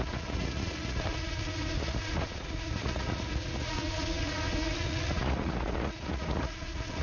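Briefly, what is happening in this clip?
Quadcopter drone's electric motors and propellers whining steadily as it descends, with wind buffeting the microphone in irregular gusts.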